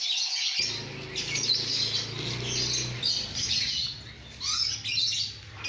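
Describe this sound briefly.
A flock of lovebirds chattering with rapid, high-pitched chirps and squeaks, almost without pause.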